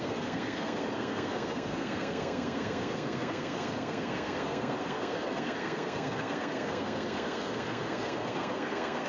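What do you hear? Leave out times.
Freight train's covered grain hopper cars rolling past close by: a loud, steady rumble and clatter of steel wheels on the rails.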